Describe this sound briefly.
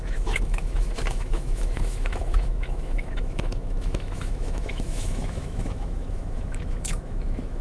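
A man biting into and chewing a McDonald's crispy chicken sandwich close to a clip-on microphone, with scattered short clicks and crunches, over a steady low hum.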